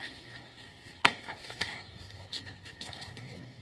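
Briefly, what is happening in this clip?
Machete blade striking the hard shell of a mature coconut to split it for copra: four sharp cracks at uneven intervals, with a few lighter taps between.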